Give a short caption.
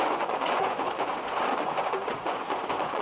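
Heavy rain drumming on the metal roof of a VW Beetle, heard from inside the car as a dense, steady patter like white noise.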